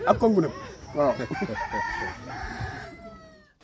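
A rooster crowing once: a long held call that slides down in pitch at its end and stops about three and a half seconds in. Voices are heard briefly before it.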